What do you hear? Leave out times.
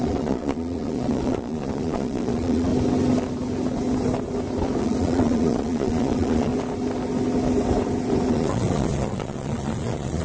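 Tow boat's engine running steadily at speed, with wind on the microphone.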